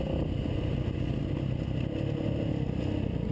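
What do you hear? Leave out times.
Dirt bike engine heard from on the bike while riding a rough trail, its pitch rising and falling again and again as the throttle is opened and closed, with clatter from the bike over the rocky ground.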